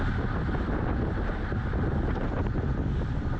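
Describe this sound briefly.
Steady wind noise buffeting the microphone of a camera on a bicycle moving at racing speed.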